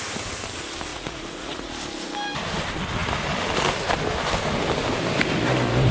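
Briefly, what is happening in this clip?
Enduro dirt bike running at low revs under heavy wind noise on the rider-mounted microphone.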